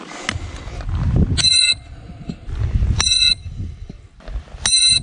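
A steel bolo knife blade striking a brick three times, about a second and a half apart; each blow is a sharp hit followed by a short, bright, bell-like metallic ring.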